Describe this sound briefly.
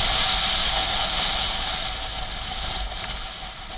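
Motorcycle riding at road speed: engine running with steady wind rush on the microphone.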